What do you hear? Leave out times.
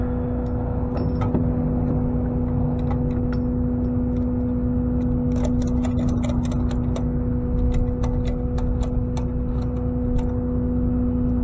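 Truck running at a steady pace: a constant low drone with a steady humming tone.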